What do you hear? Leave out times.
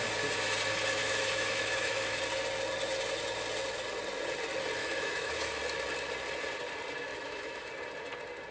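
Electric motor of a Parkside bench grinder with belt sander running steadily with a constant whine and hum.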